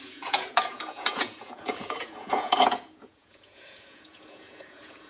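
A spatula stirring and scraping a thick ground-meat and vegetable filling in a large pan, a run of uneven scrapes for about three seconds.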